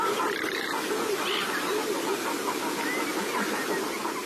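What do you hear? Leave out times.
A flock of garganey ducks calling: many short calls overlap in a steady chatter that slowly grows quieter.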